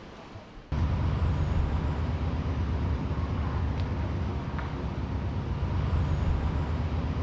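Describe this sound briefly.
Outdoor city traffic noise.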